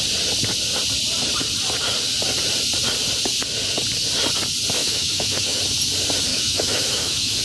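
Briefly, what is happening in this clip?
Loud, steady high-pitched drone of insects in the forest trees, unbroken throughout, with irregular footsteps on concrete steps underneath.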